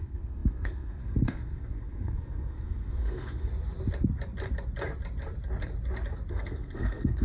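Light clicks and a run of quick ticks, about five a second, from the mechanism of a New-Tech GC-8810 post-bed lockstitch industrial sewing machine, its handwheel turned by hand while fabric is drawn out from under the presser foot. The motor is not running.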